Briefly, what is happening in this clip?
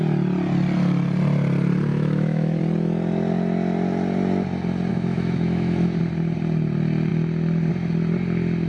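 2005 Yamaha YFZ450 sport ATV's single-cylinder four-stroke engine running under a rider, its pitch rising and falling with the throttle.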